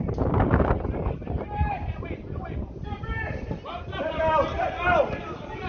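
Distant men's voices calling out across a football pitch, a few short shouts from about two seconds in, over a steady low rumble.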